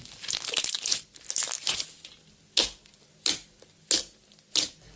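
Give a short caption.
Slime being pressed, folded and stretched by hand, giving sharp wet clicks and crackling pops.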